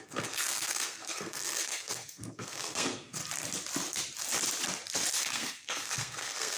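Packaging crinkling and rustling as a boxed bathroom accessory set is unwrapped by hand, in uneven bursts, the loudest about half a second in.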